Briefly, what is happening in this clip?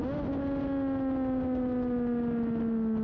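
Sport motorcycle engine heard from onboard at racing speed.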